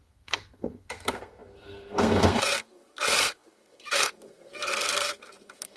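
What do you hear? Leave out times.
Sewing at a domestic sewing machine, with fabric worked under the presser foot.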